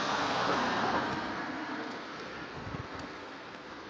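A vehicle passing on the road: a rushing noise that swells to a peak about a second in and then slowly fades away.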